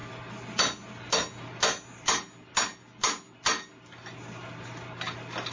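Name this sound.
hammer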